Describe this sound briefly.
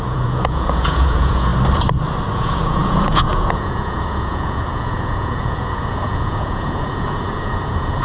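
Steady low rumble in an underground parking garage, with a few sharp clicks and knocks as a bicycle is parked at a rack.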